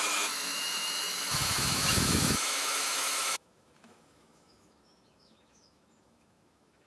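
Cordless drill running as it bores a dowel-pin hole into a broken lime-wood bowl half, with a heavier rumble as it bites about one and a half seconds in. It cuts off suddenly about three and a half seconds in, leaving quiet room tone with a few faint high chirps.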